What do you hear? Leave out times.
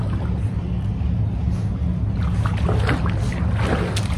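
Kayak paddle dipping and stroking through swimming-pool water, with irregular sloshing splashes and drips over a steady low hum.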